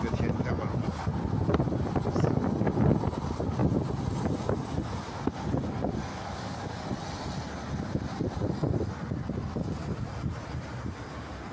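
Wind buffeting the microphone: a low, irregular rumble in gusts, stronger in the first half and easing off later.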